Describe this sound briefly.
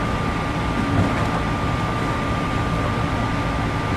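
Steady air-conditioner noise filling a small room, with a thin constant whine.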